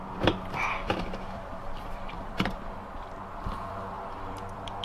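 A half-inch drill bit twisted by hand in a hole in a car's plastic bumper cover, shaving the hole wider. Faint scraping, with a few sharp clicks.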